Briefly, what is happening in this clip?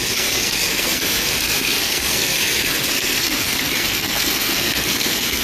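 Steady rush of water flowing through a small hot-spring pool.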